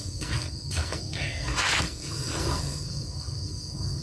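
Steady high-pitched insect trilling in the background, with one short rustle of handling about two seconds in.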